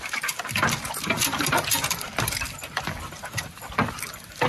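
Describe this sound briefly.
Irregular footsteps knocking on wooden boardwalk steps as a person and a yellow Labrador retriever walk, with the dog panting.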